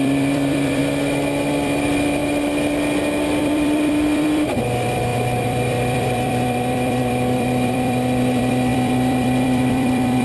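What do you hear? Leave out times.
Honda CRX race car's four-cylinder engine at full throttle, heard inside the stripped cockpit, its note climbing steadily under acceleration.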